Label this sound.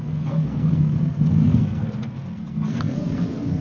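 vehicle engine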